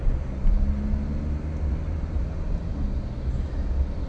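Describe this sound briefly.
Car cabin noise while driving: a steady low rumble of engine and tyres on the road.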